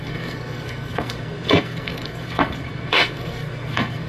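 Metal spoon stirring chunky guacamole in a plastic molcajete-style bowl: a handful of irregular scrapes and taps of the spoon against the bowl, starting about a second in, over a steady low hum.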